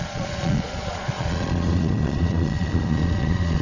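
Large-scale RC Eurocopter EC-145 turbine model helicopter in flight: a steady high turbine whine over the fast beat of the rotor blades, a little louder through the middle.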